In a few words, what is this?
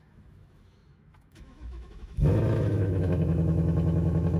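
car engine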